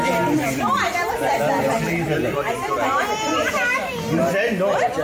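Several people talking at once, their voices overlapping in chatter.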